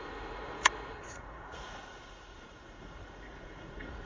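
EN57 electric multiple unit moving along the platform: a steady low rumble with a faint motor hum that fades after the first second. One sharp click about a second in.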